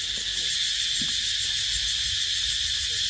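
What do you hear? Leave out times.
Forest insect chorus: a steady high buzz that swells and fades in pulsing stretches. It is broken by a few sharp clicks.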